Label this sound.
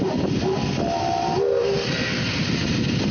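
steam train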